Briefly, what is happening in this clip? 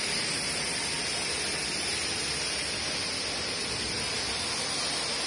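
Two oxyfuel cutting torches on a CNC gantry beam-cutting machine hissing steadily as their oxygen jets cut through a steel I-beam.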